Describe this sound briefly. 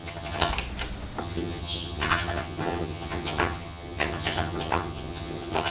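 Computer keyboard being typed on: key clicks in an uneven run, with short pauses between groups of strokes.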